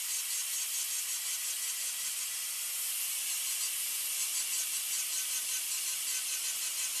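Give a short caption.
Angle grinder running with its disc lightly grinding the high spots on a metal lathe-way insert, the ones marked by Prussian blue dye, to flatten the way.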